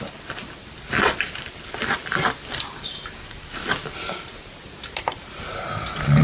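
Handling noise as a tablet is held and tapped: scattered soft knocks and clicks, with a sharp knock about half a second in and two quick clicks near the end, then a brief low hum just before the end.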